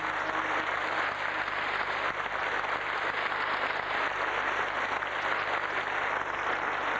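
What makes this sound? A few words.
audience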